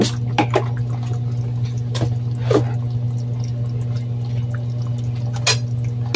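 Sweet-and-sour sauce simmering in a wok, bubbles popping now and then at irregular intervals over a steady low hum.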